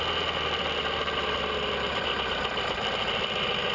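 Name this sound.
motorcycle engine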